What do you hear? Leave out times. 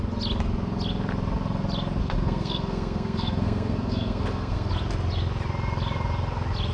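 Four-cylinder diesel engine of a Deutz-Fahr 5115 DF TTV tractor idling with a steady low hum.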